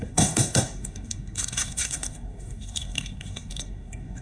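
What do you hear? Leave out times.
Eggs being cracked and their shells pulled apart by hand over a plastic mixing bowl to separate the whites from the yolks.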